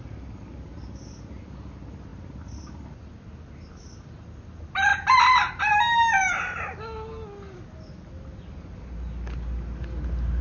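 A rooster crows once, about four and a half seconds in: a loud call lasting about two seconds that drops in pitch at the end.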